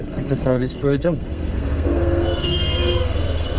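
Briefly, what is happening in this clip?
Suzuki Gixxer motorcycle engine running at low speed in city traffic.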